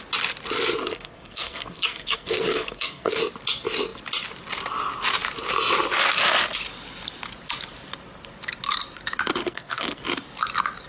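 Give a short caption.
Ice being bitten and chewed close to the microphone.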